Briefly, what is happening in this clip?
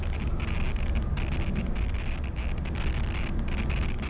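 Bus on the move: a steady low road rumble with a loud rush of wind on the microphone.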